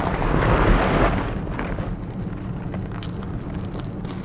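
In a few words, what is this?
campfire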